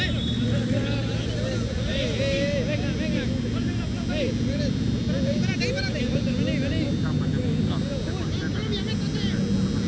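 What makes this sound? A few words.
whistle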